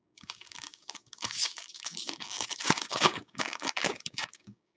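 Foil wrapper of a 2015-16 SP Authentic hockey card pack being torn open and crinkled by hand: a dense run of crackling that starts about half a second in and dies away shortly before the end.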